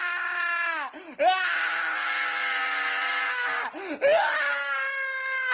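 Human screaming: three long, high screams, each held steady for one to two seconds, with short breaks between them. The middle scream is the longest.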